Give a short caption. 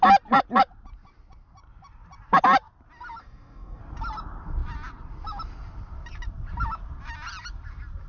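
Snow goose calling.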